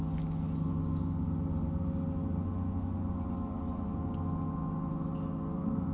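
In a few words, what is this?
gong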